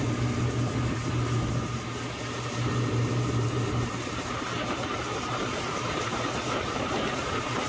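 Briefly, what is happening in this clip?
Motorboat engine running steadily at towing speed, a low hum over the rushing water of the churning wake.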